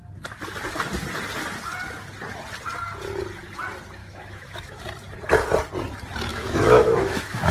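Two tigers scuffling in a pool of water, with splashing and snarls. The loudest splashes and cries come about five and a half and six and a half seconds in.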